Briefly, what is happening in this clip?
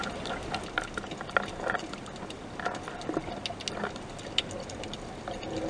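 Water bubbling and gurgling around an underwater camera near the surface, with many small scattered clicks.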